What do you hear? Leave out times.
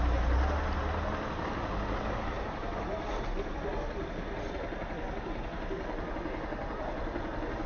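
Honda CG 160 Fan motorcycle's single-cylinder engine idling steadily at the kerb, under street noise and faint voices nearby.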